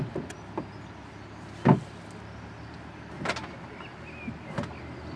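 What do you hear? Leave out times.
Canoe paddle knocking against the hull with small splashes.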